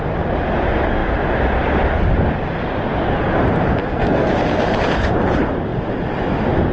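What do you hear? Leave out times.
Steady, loud rushing of wind across the microphone of a paraglider pilot's harness-mounted action camera: the airflow of gliding flight.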